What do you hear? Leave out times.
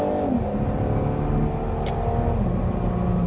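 Exhaust of a 2012 Lincoln MKZ with its muffler replaced by 2.25-inch Flowmaster FX resonators, heard from inside the cabin while driving.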